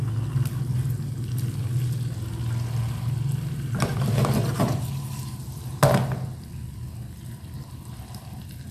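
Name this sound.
drone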